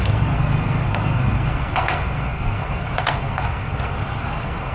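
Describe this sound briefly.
Xiangqi pieces being set down and slid against each other on the board, making sharp clicks at irregular intervals, about a dozen in all.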